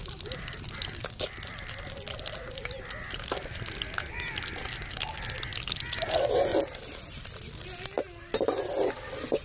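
Chopped onions sizzling and crackling in hot ghee in a steel pan. A metal ladle knocks and scrapes against the pan a few times near the end.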